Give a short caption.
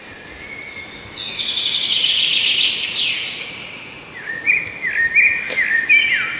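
Birds singing.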